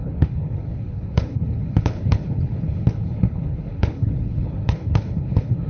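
Fireworks display going off: an irregular run of sharp bangs and cracks, about two or three a second, over a steady low rumble.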